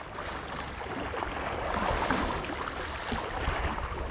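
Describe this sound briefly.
Sea waves washing against the rocks of a jetty, with wind buffeting the microphone in gusts.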